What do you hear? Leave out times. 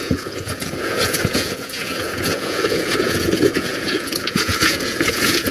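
Someone crawling on hands and knees over a rocky, gritty floor: clothing and gloves scraping and rustling, with many small clicks of grit and loose stones.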